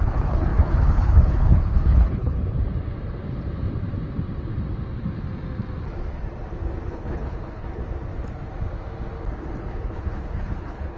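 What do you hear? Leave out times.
Wind buffeting the microphone of an action camera on a bicycle descending a paved road at speed, a steady rush heaviest in the low end.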